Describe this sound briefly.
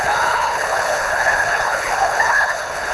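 White-water river rapids rushing steadily.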